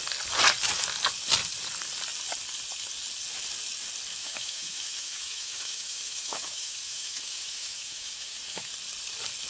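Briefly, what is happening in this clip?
Bacon sizzling in a frying pan over a small wood fire, a steady frying hiss.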